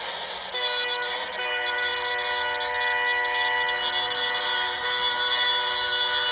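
Train horn blowing one long, unbroken blast, a chord of several steady tones that starts suddenly about a second in.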